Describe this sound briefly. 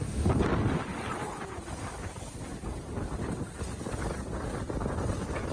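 Wind buffeting the microphone over the rush of water along the hull of a racing yacht sailing through waves. The noise is steady.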